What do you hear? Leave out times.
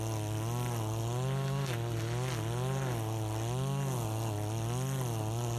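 KAAZ URP260AL-TB26 25cc brush cutter running while cutting grass.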